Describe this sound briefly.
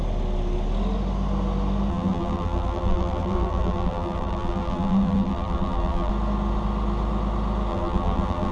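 Diesel engine of a loaded Volvo A35 articulated dump truck running as it hauls clay, its engine note shifting in pitch a few times.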